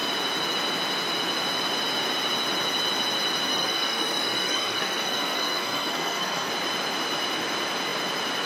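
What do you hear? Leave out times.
Steady chorus of tropical insects: two continuous high-pitched tones over an even hiss, unchanging throughout.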